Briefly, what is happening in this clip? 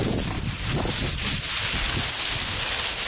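Plastic carrier bags rustling and crinkling in the hand as rubbish is tipped into a litter bin, in irregular crackles, with wind buffeting the microphone.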